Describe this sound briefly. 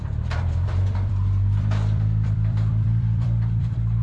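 A low, steady engine drone from a vehicle, its pitch shifting up and down a few times. Faint voices sound early on and scattered sharp clicks and knocks come later.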